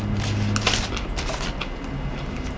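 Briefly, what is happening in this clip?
Close-up chewing of a mouthful of Wendy's spicy chicken sandwich.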